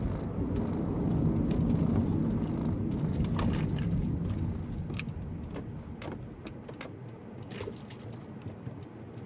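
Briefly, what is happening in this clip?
Car driving, heard from inside the cabin.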